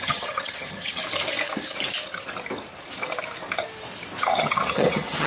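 Kitchen faucet water running and splashing over a whole raw chicken being rinsed by hand in the sink, easing off about halfway through, with a few louder splashes near the end as the wet bird is handled.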